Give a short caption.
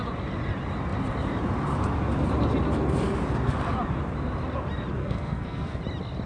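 Football being kicked on an artificial-turf pitch.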